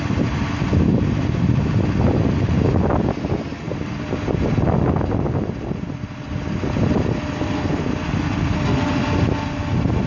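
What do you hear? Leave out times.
Caterpillar 3116 six-cylinder turbo diesel engine of a 1991 Chevrolet Kodiak truck idling steadily.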